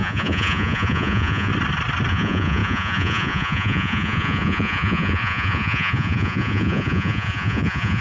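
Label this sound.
tractor engine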